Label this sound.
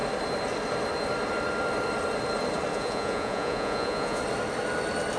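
diesel locomotive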